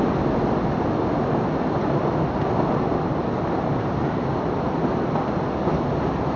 Postojna, Slovenien - Train inside Postojna cave
This beutiful train ride is like an Indiana jones adventure, that is nice to listen to, and truely beautiful to expirience. I Daniel was siting in front with my tascam recorder.
Postojna, Slovenia, 7 September 2014, ~14:00